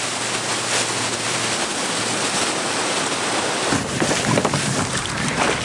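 Wind buffeting the microphone and water rushing and splashing along the hull of a bass boat under way on choppy water. Heavier gusts and splashes start about four seconds in.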